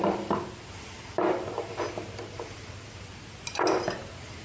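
Small steel brackets, screws and washers clinking against each other and the workbench as they are picked up and handled: a few sharp metallic clinks at the start, another about one and a half seconds in, and one more near four seconds.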